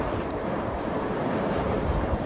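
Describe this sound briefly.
Airbus A330 jet airliner landing: a steady noisy rumble of its engines and airflow, mixed with wind buffeting the microphone.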